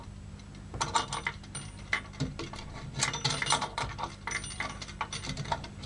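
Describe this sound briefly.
Arctic Freezer Xtreme aluminium tower heatsink and its mounting hardware being handled and seated on a CPU socket: scattered clicks, taps and short rattles of metal and plastic, with a low steady hum underneath.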